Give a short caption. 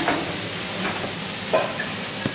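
Food sizzling in a hot pan while a utensil stirs it, with sharp knocks of the utensil against the pan about half a dozen times.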